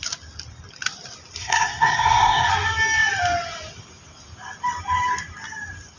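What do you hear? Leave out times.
A rooster crows.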